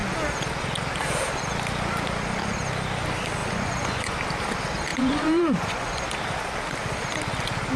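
Eating sounds: dogs and a woman chewing cooked meat, with scattered sharp crunching clicks. About five seconds in, a short hummed 'mm' from a woman's voice, rising then falling in pitch, is the loudest sound, and a briefer falling one comes at the very end.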